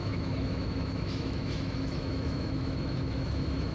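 Steady low rumbling drone with a steady hum and a faint thin high-pitched whine running through it.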